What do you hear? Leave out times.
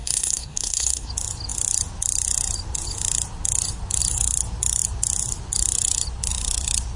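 Grasshopper wing clicks.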